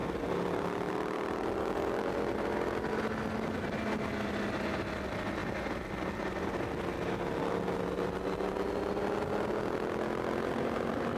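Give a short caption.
Sport motorcycle engine at racing speed, heard from the bike itself. Its pitch climbs under throttle and drops back again and again through shifts and braking into corners, over a steady rush of wind.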